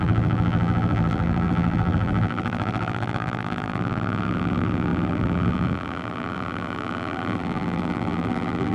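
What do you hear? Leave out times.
Kubota RT120 power tiller's single-cylinder diesel engine running under load, hauling a trailer heavy with rice sacks through soft mud.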